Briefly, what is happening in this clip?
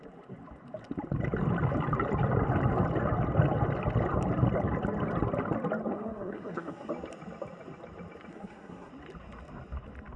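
Scuba diver breathing through a regulator underwater.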